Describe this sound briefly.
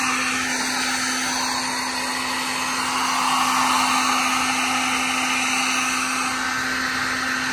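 Electric heat gun running steadily, its fan and motor giving a constant whooshing hum.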